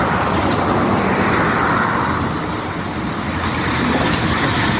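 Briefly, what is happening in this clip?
Hand pallet jack loaded with about 1,500 lbs of welding rod being pushed and pulled over a concrete floor, its wheels rumbling as it rolls.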